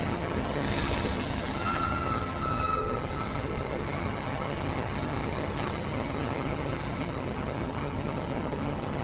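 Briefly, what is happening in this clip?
Electric multiple-unit commuter train running past on electrified main-line track.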